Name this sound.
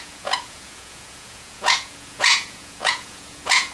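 parrot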